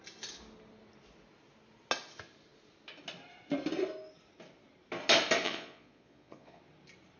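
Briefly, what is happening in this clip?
Stainless steel plate and pot knocking and clattering together.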